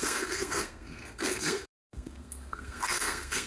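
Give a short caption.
Close-miked eating sounds: wet smacking, sucking and chewing as meat is pulled off braised bones.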